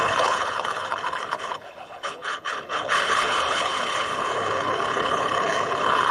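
Tornado lateral reinstatement cutter spinning inside a lined PVC pipe, grinding and rasping against the pipe liner. The grinding stutters and drops out briefly between about one and a half and three seconds in, then runs steadily again.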